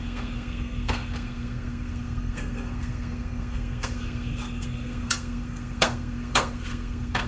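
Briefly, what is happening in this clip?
Scattered sharp taps and knocks of hand work on metal gutter parts, about nine in all and irregularly spaced.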